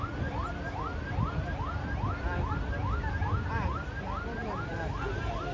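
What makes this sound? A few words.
siren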